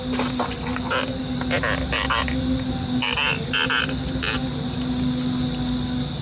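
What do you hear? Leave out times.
Frogs calling in short, repeated croaks over a steady, high-pitched drone of insects.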